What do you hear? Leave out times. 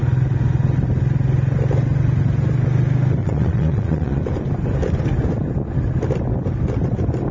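Motorcycle engine running at a steady pitch while riding, over a constant rush of wind and road noise.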